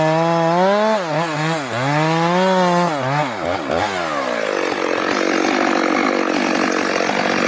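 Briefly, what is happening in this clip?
Stihl MS 462 two-stroke chainsaw cutting into a spruce trunk at full throttle, its pitch sagging and recovering again and again as the chain loads up in the cut.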